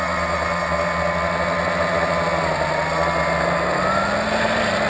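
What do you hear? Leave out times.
Blade 350QX quadcopter's four brushless motors and propellers running with a steady hum, heard up close from the camera on board.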